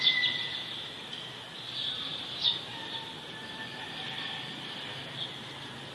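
Birds chirping, short calls every second or two, over a steady high-pitched drone of insects.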